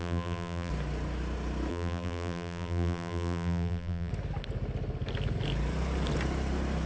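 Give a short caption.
Honda PCX scooter's single-cylinder engine running under way.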